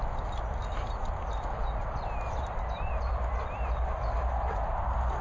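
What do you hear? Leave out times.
Outdoor ambience in a grassy field: a steady hiss and low rumble of wind and handling on a handheld phone microphone, with scattered faint bird chirps.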